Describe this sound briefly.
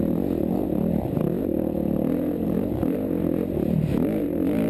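KTM 350 XC-F dirt bike's single-cylinder four-stroke engine, heard from on the bike, revving up and down continually as the rider accelerates, backs off and shifts.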